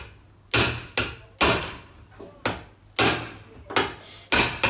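Hammer striking a spot weld chisel, about eight sharp blows at uneven intervals, knocking the head off a plastic Phillips screw.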